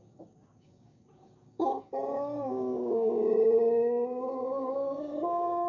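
Pelung rooster's long crow: after a couple of short calls, the drawn-out crow begins about two seconds in, sags lower in pitch, then steps up about five seconds in and is held on one note.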